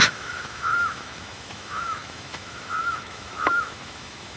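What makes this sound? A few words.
crow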